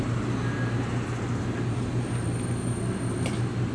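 Steady low hum of a stationary JR E131-series electric train standing at the platform with its onboard equipment running. A brief click comes about three and a half seconds in.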